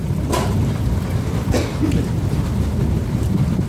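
Thunderstorm with rain: a steady low rumble, with two sharp taps about a second apart, the first half a second in.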